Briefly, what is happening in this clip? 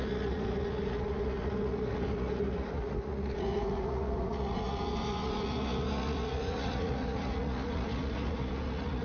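Benelli TNT600i's inline-four engine running at steady cruising revs under a rushing wind noise.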